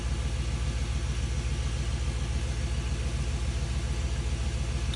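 GM LS-series V8 engine idling steadily, with an even low pulsing.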